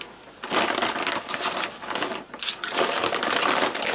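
Foil and plastic ration packets crinkling and the brown ration bag rustling as they are handled, in irregular crackles after a short lull near the start.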